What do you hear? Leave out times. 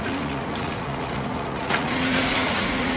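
Steady low machinery hum over an even background rush.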